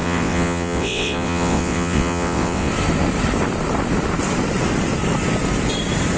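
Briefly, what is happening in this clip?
Motorbike riding through busy city traffic: steady engine and road noise from the bike and the vehicles around it, with a vehicle horn sounding now and then.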